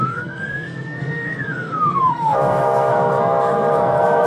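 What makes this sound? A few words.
siren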